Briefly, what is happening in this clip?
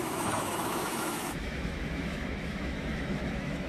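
Freight train hauled by electric locomotives passing.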